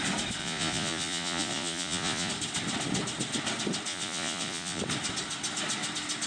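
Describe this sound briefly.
Ford tractor engine running steadily as it drives a John Deere small square baler through barley straw.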